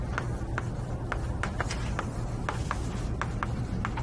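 Writing on a classroom board: a string of short, irregular taps and scratches over a steady low room hum.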